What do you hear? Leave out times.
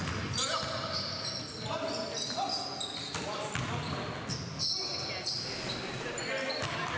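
A basketball bouncing on a hardwood gym floor during play, amid players' voices and calls echoing in a large hall.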